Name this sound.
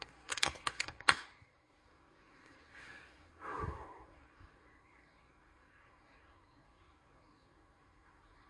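air rifle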